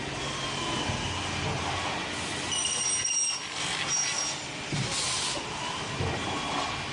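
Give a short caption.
Automated window-profile machining centre running: a steady mechanical noise broken by about seven short, loud hissing bursts.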